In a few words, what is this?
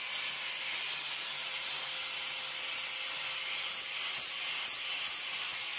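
angle grinder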